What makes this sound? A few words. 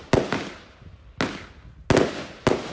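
firework cake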